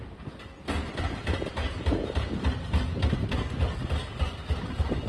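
Demolition excavators working a rubble pile: diesel engines running under a dense clatter of crunching and knocking concrete and debris, louder from about half a second in.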